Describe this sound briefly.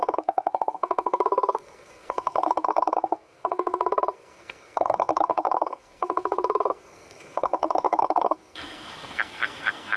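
Male frogs' mating calls, three kinds in turn.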